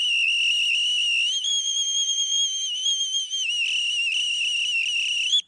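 Bosun's call (boatswain's pipe) blown in a trill, the tongue fluttering against the roof of the mouth: one long high whistle of about five and a half seconds with a slight wobble. The pitch steps up about one and a half seconds in and drops back a little after three and a half seconds, then the whistle cuts off.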